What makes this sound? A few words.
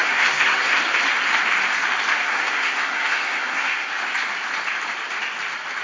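applause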